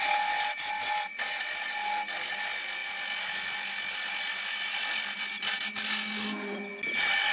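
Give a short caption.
Wood lathe turning a long wooden spindle while a hand-held turning tool cuts into the spinning wood: a steady scraping hiss with a constant high tone under it, breaking off briefly a few times.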